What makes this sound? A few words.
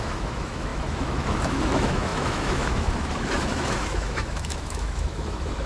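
wind and surf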